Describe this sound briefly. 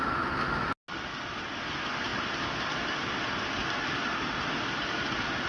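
HO-scale model train wagons rolling along the track: a steady, noisy running sound with a faint high whine.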